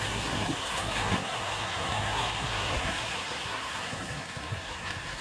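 Farm tractor's diesel engine running steadily under load as it pulls a three-disc plough through dry soil, a low continuous engine drone that eases a little in the second half.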